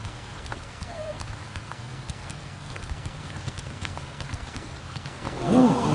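Steady rain falling on pavement, with scattered individual drops ticking, over a low steady hum. Near the end, a short loud call that falls in pitch.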